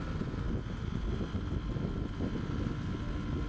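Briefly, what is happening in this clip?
Yamaha R15 V2 single-cylinder motorcycle engine running at a steady cruising speed, heard from the bike itself, with heavy wind rush on the microphone and road noise.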